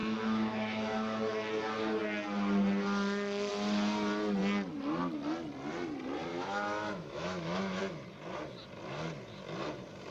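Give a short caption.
Desert Aircraft DA 120cc twin-cylinder two-stroke petrol engine and propeller of a large RC aerobatic plane.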